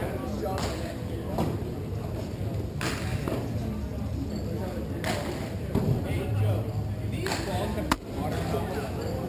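Hockey game on a plastic sport-court rink: scattered knocks of sticks and puck over indistinct players' voices, with one sharp crack near the end, the loudest sound.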